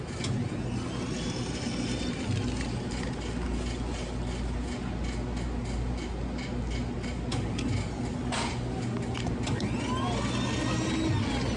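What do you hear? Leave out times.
Steady low machine hum of a convenience store's equipment.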